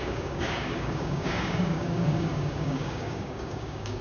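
Mobile robot stretch wrapper running as it drives itself around a pallet wrapping it: a steady low electric motor hum, with a few light clicks near the end.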